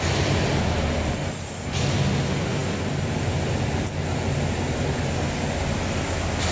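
Steady industrial machinery noise: a low hum under an even hiss, dipping briefly about one and a half seconds in.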